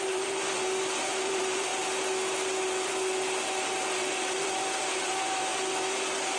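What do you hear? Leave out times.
High-powered countertop blender running at a steady speed, its motor holding one steady whine with a loud hiss as it blends a thick sauce.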